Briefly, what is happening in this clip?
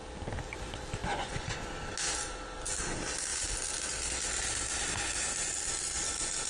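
Stick (MMA) welding arc burning at about 90 amps.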